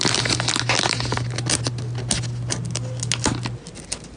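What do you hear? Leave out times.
Wrapper of a football trading-card pack being torn open and crinkled by hand, in two long spells of ripping and rustling.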